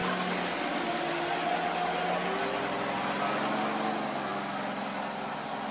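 Old diesel cargo truck's engine running under load as it drives past, gradually fading as it pulls away.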